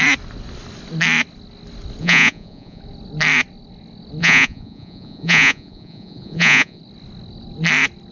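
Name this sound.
duck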